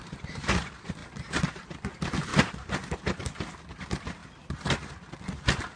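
Two children's bare feet landing on a wet trampoline mat: an irregular run of thuds, about two a second.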